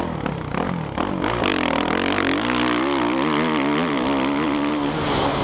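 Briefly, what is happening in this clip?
Motocross dirt bike engine under hard riding, its revs climbing and dropping again and again as the throttle is worked on the track.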